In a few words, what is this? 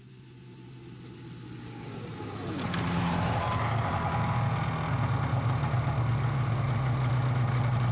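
snowmobile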